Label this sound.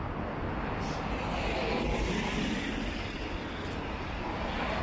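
car traffic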